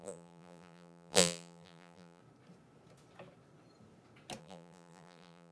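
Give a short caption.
Metal clamp bars and knobs of a phone back-cover separator machine being handled and tightened.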